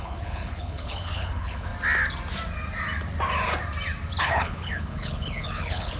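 Birds chirping and calling: short, quick chirps with a few harsher calls about one and a half, three and four seconds in.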